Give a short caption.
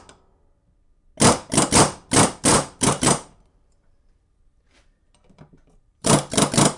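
Pneumatic air hammer with a chisel bit chattering against the lower tapered steering-stem bearing of a dirt bike, driving the bearing off the stem. It comes in three spells of short trigger bursts and longer runs of rapid hammering.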